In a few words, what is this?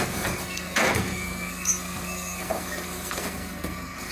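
bin lifter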